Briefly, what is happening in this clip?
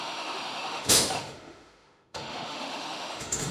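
Freshly built 556-cubic-inch Hemi V8 cranking and trying to fire.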